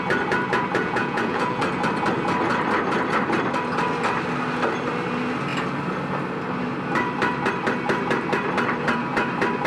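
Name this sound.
hydraulic hammer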